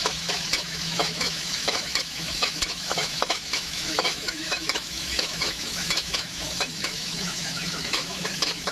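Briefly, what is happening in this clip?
Chopped onion, garlic and ginger sizzling in hot oil in a wok, a steady hiss, while a metal spatula stirs them, scraping and tapping against the pan.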